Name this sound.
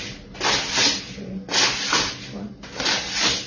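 pouring sugar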